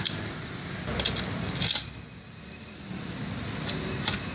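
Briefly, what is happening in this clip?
Steel gearbox shafts and gears of a Yamaha Gladiator motorcycle engine clinking against each other and the open crankcase as they are fitted in by hand: scattered sharp metallic clicks.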